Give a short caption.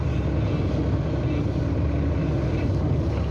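Crawler excavator's diesel engine running loud and steady while the machine works, with repeated metallic clanking and rattling from its boom, bucket and tracks.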